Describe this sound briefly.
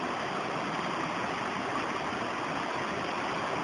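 Water of a rocky stream running, a steady even rush.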